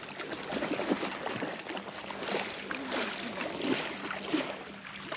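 River water gurgling and lapping, with a busy stream of small liquid splashes and bubbling blips.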